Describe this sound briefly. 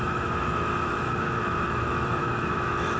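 Steady hum and hiss inside the cab of an E233 series electric train standing at a station, with a constant whine from its onboard electrical equipment.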